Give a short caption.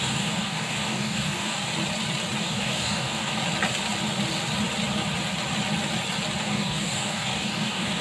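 Lamb chops sizzling in a ridged grill pan, with a steady low hum underneath and a couple of light clicks as tongs turn the meat.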